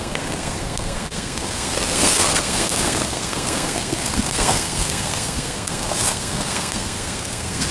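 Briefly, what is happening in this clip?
Small wood-burning twig stove crackling quietly.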